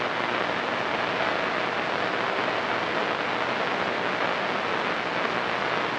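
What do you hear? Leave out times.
CB radio receiver hissing with steady static through its speaker, squelch open between transmissions.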